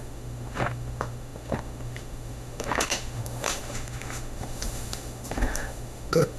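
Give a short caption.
Mouth and swallowing sounds as water is drunk from a plastic bottle, with scattered small clicks and crackles from the bottle being handled. A faint steady hum lies underneath.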